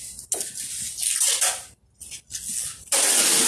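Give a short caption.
Brown packing tape and cardboard boxes being worked by hand: a string of short crackling, rasping sounds of tape and cardboard.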